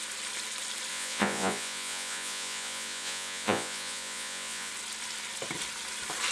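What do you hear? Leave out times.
Beef strips and onions sizzling steadily as they brown in oil in a stainless steel pot over medium heat. A wooden spatula stirs them.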